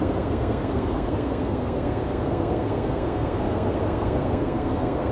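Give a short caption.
Steady blizzard wind: an even, unbroken rush with most of its weight low in pitch.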